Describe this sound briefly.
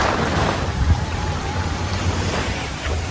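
Small waves washing up a sandy beach at the water's edge, a steady rushing noise.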